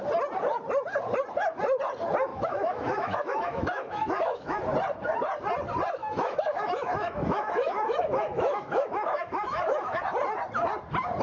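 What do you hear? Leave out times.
Dogs barking and yipping continuously, many voices overlapping with no break.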